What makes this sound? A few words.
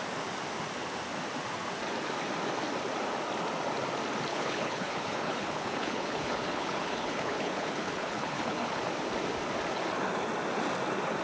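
stream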